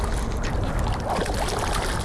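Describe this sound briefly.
Baitcasting reel being cranked, with fine rapid clicking, as a small bass is reeled in and splashes at the water's surface beside the boat, over a steady low rumble.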